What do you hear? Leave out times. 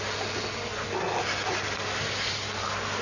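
Honeybees buzzing steadily around comb frames lifted from an opened, overwintered Mini Plus nuc: a calm colony with its queen on the comb. A few faint clicks come from the frames being handled.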